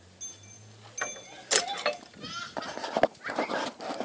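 Excited high-pitched voices and exclamations with no clear words, starting about halfway through, after two sharp knocks about a second in.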